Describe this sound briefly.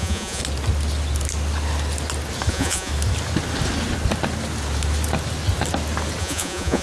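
Green vegetable stems being snapped and stripped by hand.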